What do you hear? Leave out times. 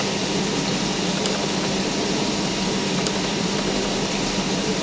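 Steady hum and hiss of aquarium equipment running, with a low hum tone under an even wash of noise and a couple of faint clicks.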